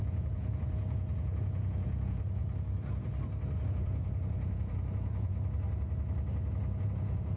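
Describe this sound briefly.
Wooden abra water taxi's inboard diesel engine running steadily underway, a constant low drone.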